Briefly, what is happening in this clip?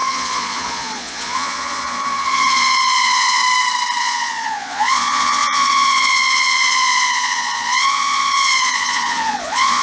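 Hole saw on a drill press cutting through a thin brass crash cymbal, the cymbal ringing with a loud, high squeal.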